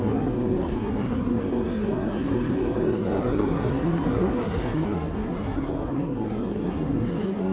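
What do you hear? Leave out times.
Sand rail engine running at speed, its pitch rising and falling repeatedly.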